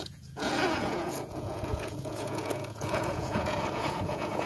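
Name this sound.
RC crawler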